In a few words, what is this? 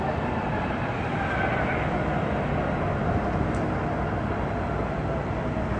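jet engine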